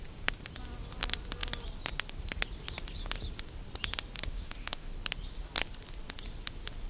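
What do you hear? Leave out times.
Bonfire of dry brushwood and leaves crackling.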